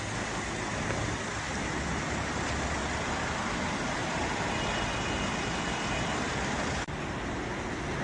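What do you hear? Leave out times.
Road traffic on a city street.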